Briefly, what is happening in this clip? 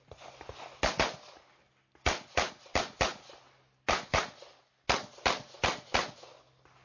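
Semi-automatic pistol fired rapidly through a practical-shooting stage: about three dozen sharp shots in quick pairs and strings, with short pauses between strings as the shooter moves to new positions.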